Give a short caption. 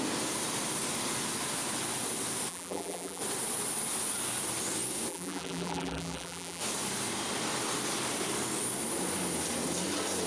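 BMW 520d's four-cylinder turbodiesel running stationary through an exhaust fitted with a high-flow 200-cell catalytic downpipe, heard at the tailpipes. It runs steadily.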